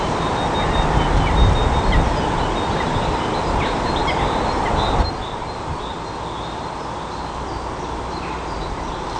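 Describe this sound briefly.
Open countryside ambience with faint bird calls over a steady hiss.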